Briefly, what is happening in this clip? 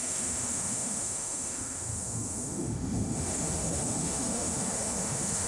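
Rough sea waves surging and breaking against a stone sea wall.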